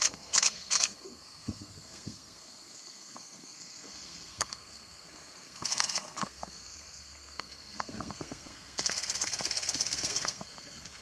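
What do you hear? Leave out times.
Insects chirring steadily.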